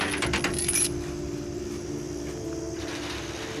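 Heavy-duty steel tow chain clanking link on link as it is hauled off a truck deck, a rapid run of metallic clinks in about the first second, followed by a steady low hum.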